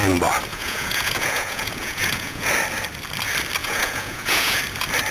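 Loud, continuous rattling and crackling from the dog-drawn rig and camera mount bumping over rough grass behind two pulling sled dogs, with irregular surges. A brief voice sounds at the very start.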